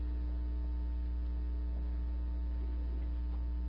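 Steady low electrical mains hum with a ladder of faint, evenly spaced overtones above it.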